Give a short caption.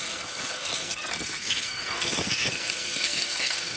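Pressure washer spraying a jet of water onto a car's engine bay and frame rails, a steady hiss of water striking sheet metal with the machine's steady hum beneath it, rinsing off soaked-in oven cleaner.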